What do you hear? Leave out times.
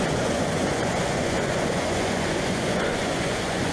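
Steady rushing of running water.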